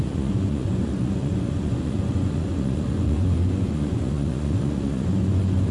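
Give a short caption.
Cessna's engine and propeller heard from inside the cabin at takeoff power during the climb-out: a loud, steady drone with a low hum.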